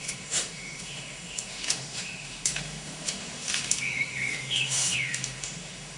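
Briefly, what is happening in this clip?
Small birds chirping over and over in the background, faint, with a few sharp clicks scattered through.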